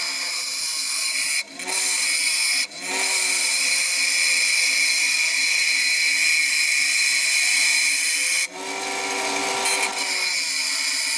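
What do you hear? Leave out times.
Einhell bench grinder running with a steel cleaver blade pressed against its abrasive wheel, grinding the blade's profile with a loud, steady hiss over the motor's hum.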